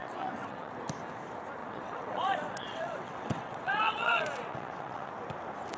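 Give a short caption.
Players shouting and calling out on an outdoor soccer pitch during open play.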